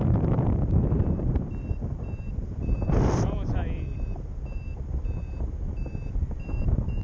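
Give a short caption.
Airflow of a paraglider flight buffeting the camera microphone.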